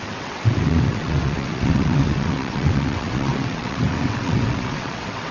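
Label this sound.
thunderstorm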